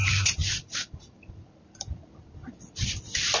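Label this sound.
barber tools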